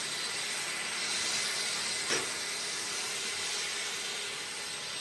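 2007 John Deere 9630 four-wheel-drive tractor pulling scraper pans, heard from afar as a steady rushing machine noise, with one sharp knock a little over two seconds in.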